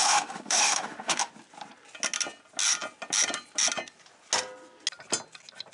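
Hand ratchet with a 13 mm socket loosening a transmission-mount bolt: repeated bursts of ratchet clicking, about two strokes a second, turning to lighter, scattered clicks in the last couple of seconds.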